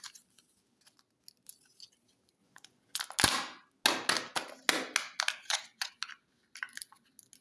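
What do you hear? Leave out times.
Plastic Kinder Joy egg shells and foil candy wrappers crinkling, rustling and clicking together as hands rummage through a pile of them, in bursts with short pauses.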